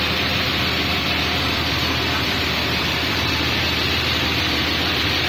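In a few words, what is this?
bus engine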